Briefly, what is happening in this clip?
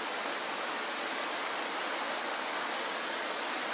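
Shallow mountain stream rushing and splashing over rocks in small white-water rapids, a steady, unbroken rush of water.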